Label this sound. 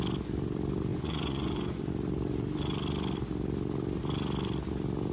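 cat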